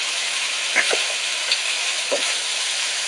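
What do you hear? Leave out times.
Pork and black mushrooms sizzling steadily in a hot non-stick wok, with a wooden spatula knocking and scraping against the pan a few times as it stirs.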